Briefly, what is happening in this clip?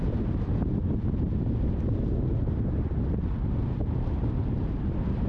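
Steady wind buffeting the microphone of a camera mounted outside a moving car, over the low rumble of the car driving on the road.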